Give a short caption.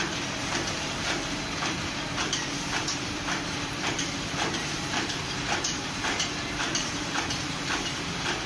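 MDT 20K double-track wrapping machine running: a steady mechanical hum with fast, regular clacking from its conveyors and wrapping heads.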